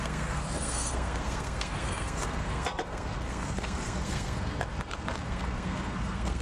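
Wind buffeting the action camera's microphone over the rough rolling noise of scooter wheels on asphalt, with scattered sharp knocks.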